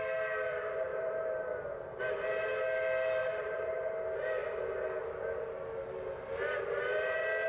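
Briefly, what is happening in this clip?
Crosby chime whistle blowing long sustained blasts that sound a chord of several notes. The pitch sags and swells back several times as the whistle is eased off and opened up again.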